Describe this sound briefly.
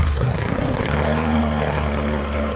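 Can-Am Renegade 800's V-twin engine revving up and easing off over and over as the four-wheeler spins its rear wheels drifting in snow in two-wheel drive.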